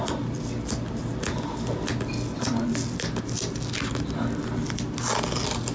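Masking tape being picked at and peeled off the top of a clear plastic card holder: a run of small sharp clicks and crackles, with a longer tearing rasp about four and a half seconds in.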